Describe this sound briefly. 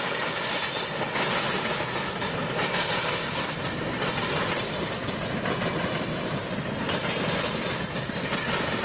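Open-top coal hopper cars of a long freight train rolling by, steel wheels clattering steadily over the rail joints.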